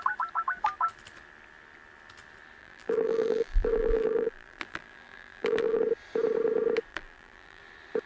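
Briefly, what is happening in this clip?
A phone call being dialed: a quick run of about ten touch-tone keypad beeps.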